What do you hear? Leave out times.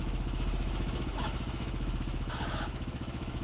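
The 14 hp engine of a Woodland Mills HM126 sawmill idling steadily.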